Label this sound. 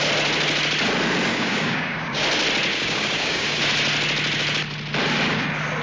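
machine gun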